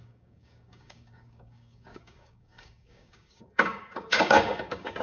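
Bolt scraping and clicking as it is pushed by hand through the subframe bracket and the end of an alloy rear lower control arm, loud and rattly for the last second and a half or so.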